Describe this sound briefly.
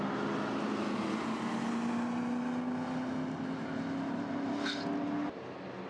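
Race cars at speed on a road circuit, among them a C6 Corvette Z06's 7.0-litre LS7 V8 with a track cam.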